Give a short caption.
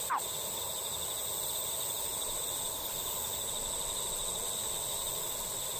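Evening outdoor nature ambience: a steady high insect drone over faint background noise, broken by a few short bird calls.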